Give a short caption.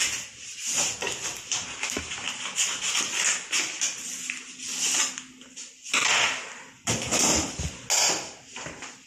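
Sheets of stiff green craft paper rustling as they are handled.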